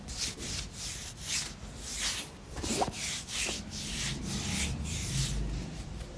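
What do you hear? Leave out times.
Hands rubbing and kneading the neck and shoulders during a head and shoulder massage.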